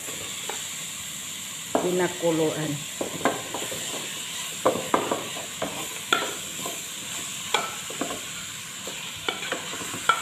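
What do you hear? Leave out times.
Spoon and wooden spatula scraping and knocking against a metal cooking pot as boiled potatoes are dropped in and stirred into a peas-and-spice mixture, with short irregular clacks throughout over a steady sizzle.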